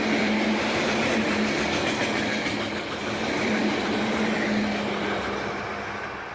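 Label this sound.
freight train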